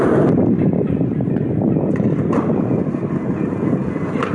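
Skateboard wheels rolling over stone paving: a steady rumble with a few light clicks.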